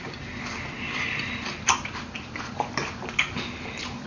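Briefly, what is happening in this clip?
Chewing and mouth sounds of people eating, picked up close, with a few sharp clicks of metal forks against china plates.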